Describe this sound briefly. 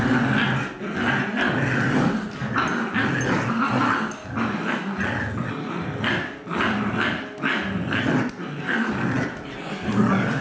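A Labrador mix and a six-week-old Golden Retriever puppy growling in play as they tug against each other on a rope toy. The growling is loud and goes on almost without pause, broken into many short bursts.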